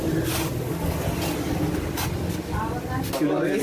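Footsteps at an even walking pace, about one step every 0.8 s. A person's voice comes in during the last second.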